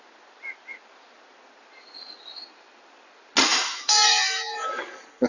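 A .30 calibre Hatsan Model 135 gas-ram break-barrel air rifle fires with a sharp crack about three seconds in. About half a second later its heavy pellet strikes a metal bell target at 60 yards, which clangs and rings for about a second; the gap is the pellet's long flight time.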